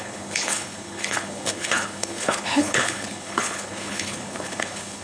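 Kitchen scissors snipping risen brioche dough: a string of light, sharp clicks, about one every half second, as the blades close.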